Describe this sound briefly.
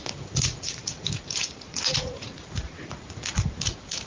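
A small plastic infinity cube being folded and flipped in the hand, its hinged blocks clicking together in quick, irregular clicks.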